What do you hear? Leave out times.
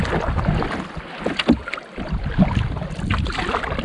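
Canoe paddling into a stiff wind.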